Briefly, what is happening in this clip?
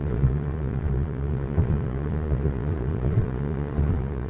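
Steady low rumble of a car driving, heard from inside its cabin: tyre and engine noise on the road.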